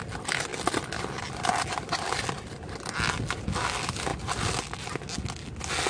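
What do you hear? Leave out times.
Plastic cling wrap crinkling and crackling as it is pulled and peeled off a plastic takeout food tray, in irregular bursts.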